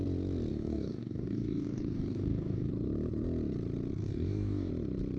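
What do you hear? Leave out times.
Kawasaki KLX110 pit bike's small single-cylinder four-stroke engine being ridden hard on a dirt trail, its pitch rising and falling as the throttle is worked through turns and bumps. Scattered knocks and rattles come from the bike over rough ground.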